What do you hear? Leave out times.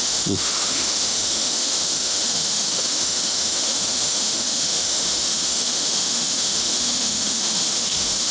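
A steady, high-pitched drone of an insect chorus.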